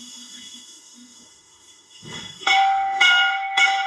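Temple bell struck three times about half a second apart, each strike ringing on with a clear, lingering tone, after a brief rustle.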